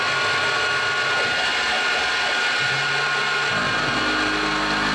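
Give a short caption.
CNC milling machine's spindle running and an end mill cutting a metal block, with the steady hiss of mist coolant spraying onto the cut.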